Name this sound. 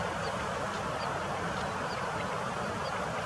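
ambient noise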